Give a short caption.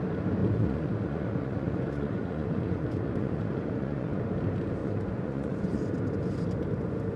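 Steady low rumble of a car on the road, heard from inside the cabin.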